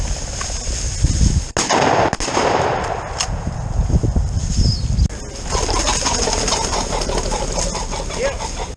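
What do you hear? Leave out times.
Wind buffeting the microphone, with dry grass and brush rustling as the camera wearer pushes through cover.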